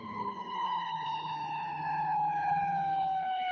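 Ambulance siren wailing: one long, slow downward sweep in pitch that turns back up near the end.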